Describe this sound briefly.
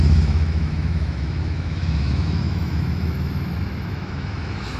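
Two coupled Üstra TW 6000 light-rail cars pulling away along the tracks.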